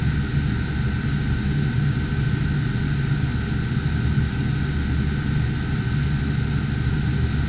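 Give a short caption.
Cooling fans of GPU cryptocurrency mining rigs running together: a steady whirring rush with a low hum underneath and a faint thin whine.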